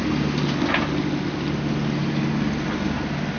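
Steady low drone on board a sailing catamaran under way, with wind and water noise over it.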